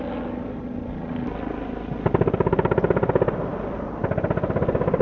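Bell OH-58D Kiowa Warrior helicopter flying overhead: a steady engine and transmission drone, then the rapid, even beat of its rotor blades comes in about two seconds in, eases briefly, and returns near the end.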